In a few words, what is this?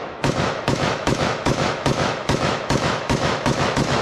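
rifle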